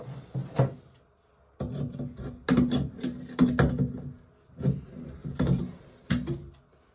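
Metal sink drain flange being wrenched around with pliers, scraping and creaking in three spells as the stuck flange is turned loose on its threads.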